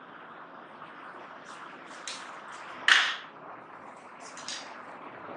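Steady room hiss with a few short clicks and knocks. The loudest knock comes about three seconds in.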